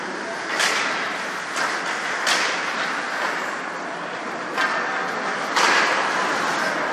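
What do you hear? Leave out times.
Ice hockey play heard in a rink: a steady wash of arena noise and voices, broken about half a dozen times by sharp cracks and scrapes from sticks, skates and the puck on the ice and boards.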